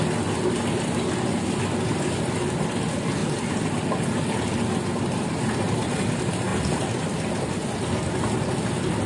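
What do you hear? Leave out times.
Steady rushing noise like running water, even throughout.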